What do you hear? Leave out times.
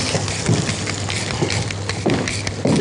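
Fish frying in a pan, the fat sizzling steadily with many fine crackles.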